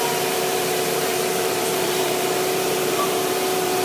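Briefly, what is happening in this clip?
Ice-plant machinery running: electric motors and mechanical drive giving a steady hum that holds one constant pitch over a rougher rumble.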